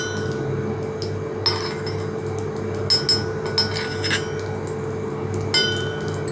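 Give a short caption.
A metal spoon clinking against the cavities of a hot paniyaram pan while ghee is spooned into each hollow. There are about eight short ringing clinks.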